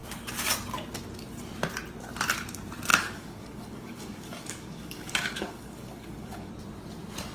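A dog licking and mouthing raw turkey hearts in a clear plastic tray, making scattered wet smacks and clicks of the plastic tray. The loudest come about two and a half seconds in and again about five seconds in.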